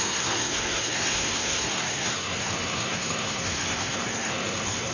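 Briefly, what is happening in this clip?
Steady rushing noise of a tall waterfall, about a 50 m drop, pouring into its plunge pool and heard across the gorge. A steady high hiss lies over it.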